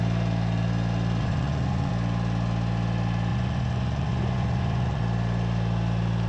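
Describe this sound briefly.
John Deere 755 compact tractor's three-cylinder diesel engine running steadily as it pulls a pickup truck on a chain.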